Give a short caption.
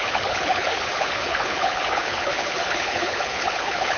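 Mountain stream running over rocks: a faint, steady rush of water.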